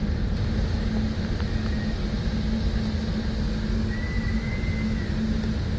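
Hurricane wind and rain blowing hard against the house, a steady heavy rumble with a low hum underneath. A faint high whistle rises and falls for about a second, about three and a half seconds in.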